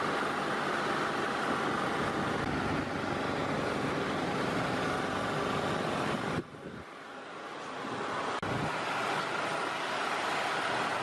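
Steady machinery noise of an airport apron, a dense hum with a faint steady whine. It drops sharply about six and a half seconds in and builds back up over the next two seconds.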